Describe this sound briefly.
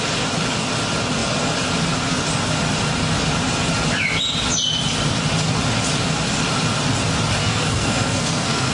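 Steady rushing noise, a low rumble with hiss, from the dance piece's soundtrack.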